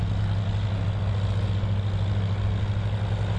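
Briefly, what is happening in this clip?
Tandem tractor engines running.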